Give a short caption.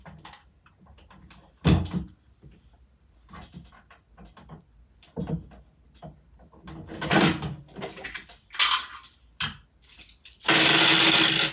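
Lego bricks and mechanism parts handled and worked by hand: plastic clicks and rattles in scattered bursts.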